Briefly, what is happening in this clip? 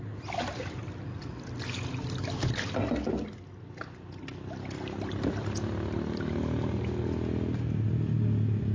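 Water splashing and sloshing as a car tyre on its steel wheel is dunked and turned in a water tank to find a puncture.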